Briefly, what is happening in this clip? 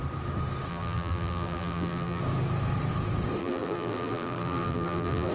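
A Florida East Coast freight train led by GE ES44C4 diesel locomotives passing close, its engines running and growing louder as it nears. Steady high-pitched wheel squeal from the curve runs under it.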